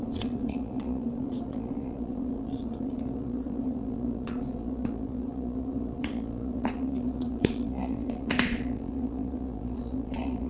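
Small plastic Play-Doh tubs handled and their snap-on lids pried off: scattered light plastic clicks and taps, with one louder, slightly longer scrape-like snap about eight and a half seconds in. A steady low hum runs underneath.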